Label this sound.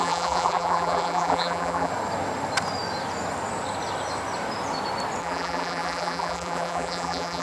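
train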